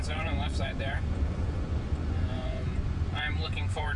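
A voice talking in short phrases, in the first second and again near the end, over the steady low rumble of road noise inside the cabin of a Waymo Jaguar I-Pace, an electric car.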